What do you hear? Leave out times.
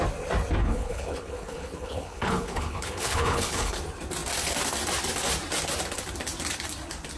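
Kitchen handling sounds.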